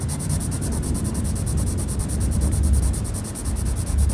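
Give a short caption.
Soft 8B graphite pencil shading on paper: quick, even back-and-forth strokes scratching in a steady, fast rhythm.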